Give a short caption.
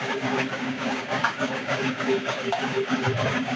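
Dog running on a slatmill: the rolling slats clatter and rumble in a steady, fast rhythm, with scattered clicks.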